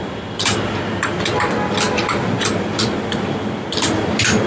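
Computer mouse and keyboard clicking irregularly, about a dozen short sharp clicks spread over a few seconds, over faint steady hiss.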